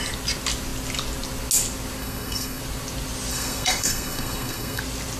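Two metal forks shredding a slow-cooked beef roast in a crockpot's insert: faint scattered scrapes and clicks, with two sharper clinks of fork on crock about one and a half and three and a half seconds in.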